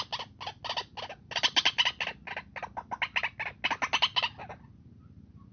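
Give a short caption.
White-breasted waterhens calling.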